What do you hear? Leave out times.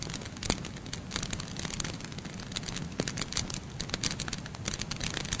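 Wood logs burning in a fireplace, crackling with many small, irregular pops over a low, steady rumble of the flames.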